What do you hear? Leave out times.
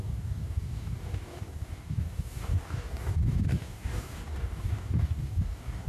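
A horse shifting its feet on soft dirt: a few dull hoof thuds.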